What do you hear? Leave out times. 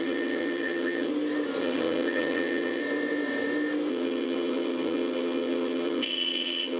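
RC hydraulic excavator's pump running with a steady electric whine, and a higher whine that comes and goes several times as the hydraulic functions are worked.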